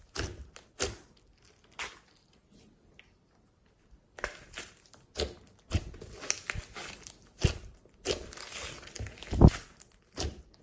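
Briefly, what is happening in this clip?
Glossy slime being kneaded, squeezed and stretched by hand: irregular sticky crackles and pops, with a few louder snaps and two brief pauses.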